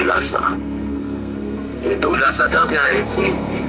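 Speech: a voice talking in short phrases, with a steady low hum underneath.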